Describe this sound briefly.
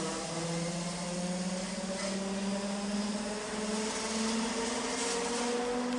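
ÖBB class 4020 electric multiple unit's traction motors humming, a few steady tones that climb slowly in pitch as the train gathers speed, over the rolling noise of wheels on rail.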